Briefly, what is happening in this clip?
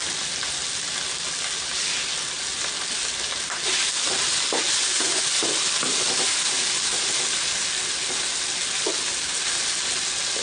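Sliced tomatoes, onions and garlic sizzling in hot oil in a coated wok, with a steady hiss. A wooden spatula stirs and presses the tomatoes, tapping and scraping against the pan many times.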